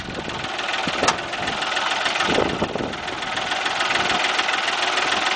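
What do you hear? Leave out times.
Mitsubishi MT1601D compact tractor's diesel engine running with a steady clatter, its sound dipping briefly a few times.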